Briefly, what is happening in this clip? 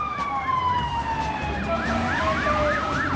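Two or more emergency-vehicle sirens sounding together. They switch between a fast yelp and a slow rising-and-falling wail, over a low steady rumble.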